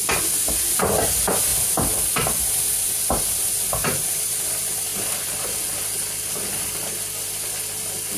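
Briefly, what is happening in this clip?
Food sizzling in oil in a frying pan.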